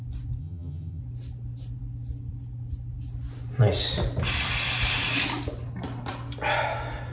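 Tatara Muramasa safety razor scraping through lathered stubble in short, faint strokes, then a bathroom tap running loudly for about two seconds from roughly halfway in, with a shorter run of water near the end.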